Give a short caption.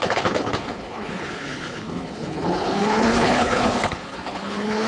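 A Honda Civic and a Mitsubishi Lancer Evolution launching side by side in a drag race.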